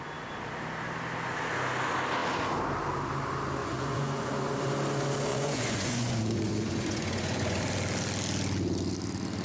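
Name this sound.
motorcycle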